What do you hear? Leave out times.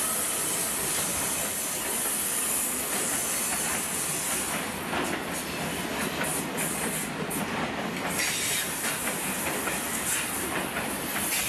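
Steel-coil freight wagons behind a Class 66 diesel locomotive rolling past close by at steady speed: a continuous rumble of wheels on rail with clicks over the rail joints.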